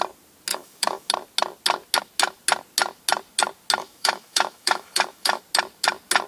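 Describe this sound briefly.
A nail being hammered through a small wooden block resting on a log stump.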